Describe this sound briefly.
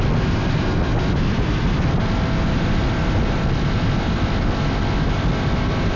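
Wind buffeting the microphone of a motorcycle cruising at steady speed, with the engine's faint, even hum underneath.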